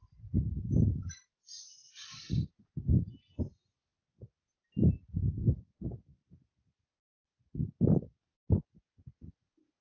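Muffled, indistinct voice in short irregular bursts, with a brief hiss about one and a half seconds in.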